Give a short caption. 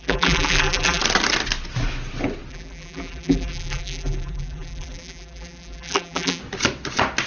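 Deck of tarot cards shuffled by hand.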